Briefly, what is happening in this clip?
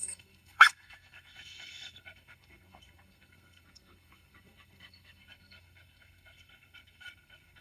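Beagle scent hounds working through brush, with dog panting and short repeated dog calls. There is one sharp crack.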